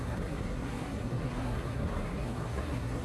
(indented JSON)
{
  "title": "Dragon City Mall, Calgary, AB, Canada - Dragon City",
  "date": "2015-12-08",
  "latitude": "51.05",
  "longitude": "-114.06",
  "altitude": "1062",
  "timezone": "America/Edmonton"
}